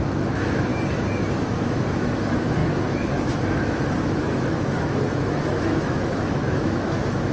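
Hong Kong Light Rail Phase III light-rail train running, a steady low rumble of wheels and motors with no distinct events.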